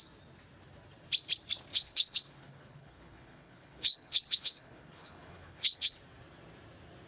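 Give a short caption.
Female brown-throated sunbird (kolibri kelapa) singing.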